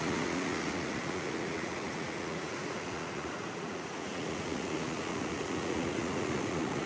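Heavy storm surf breaking and washing up onto a rocky shore: a steady rush of waves, one after another. The sound drops out for an instant near the end.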